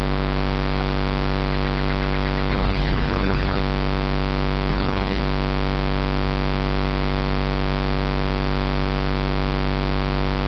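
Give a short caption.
Steady electrical hum with many evenly spaced overtones over a faint hiss, unchanging throughout.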